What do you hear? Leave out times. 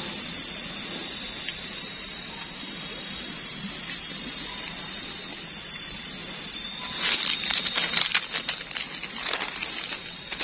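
Steady rain hiss with a continuous, slightly wavering high-pitched whine.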